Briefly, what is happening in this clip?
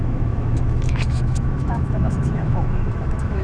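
Steady low rumble of a bus in motion, heard from inside the passenger cabin.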